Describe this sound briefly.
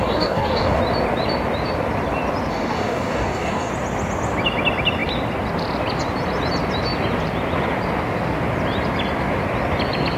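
Small birds chirping in short, quickly repeated phrases over a steady background rush of outdoor noise.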